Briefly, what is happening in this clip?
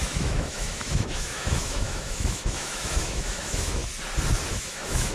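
Wind buffeting the microphone: an uneven low rumble that rises and falls in gusts.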